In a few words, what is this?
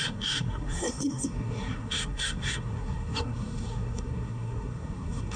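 breathing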